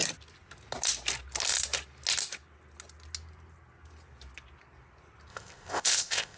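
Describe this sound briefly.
Hands pressing and poking slime, making a run of crackling clicks and sharp pops.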